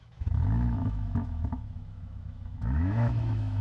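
Mercedes-AMG CLA 45 S turbocharged four-cylinder engine, stationary, revved twice: one sharp rise about half a second in and another near three seconds, running steadily in between. Its exhaust note is damped by the petrol particulate filter (OPF).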